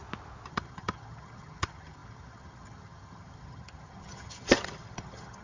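Tennis serve on a hard court: a few sharp ball bounces, then a brief swish of the racket and a loud crack of the strings striking the ball about four and a half seconds in, followed by a couple of fainter knocks.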